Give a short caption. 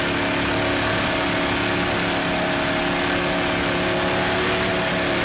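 A mud buggy's engine runs flat out as the buggy churns through a deep mud pit.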